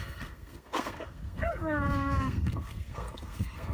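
An excited greyster dog gives one drawn-out whining call about halfway through that rises briefly and then drops in pitch. Rustling and handling noise run underneath.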